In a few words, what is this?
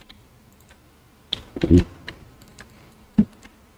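computer mouse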